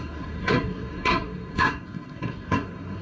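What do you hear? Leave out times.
Hand hammer striking rivets to fix new brake lining onto a tractor's steel brake band, which rests on a steel post.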